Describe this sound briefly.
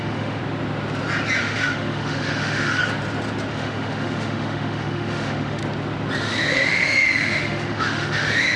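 Pigs squealing and screaming in distress inside a livestock transport truck, in three high-pitched bouts.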